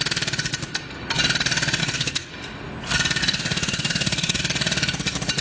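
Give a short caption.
Pneumatic pick hammering rapidly as it rams refractory castable into a blast furnace iron runner, packing it tight against the runner.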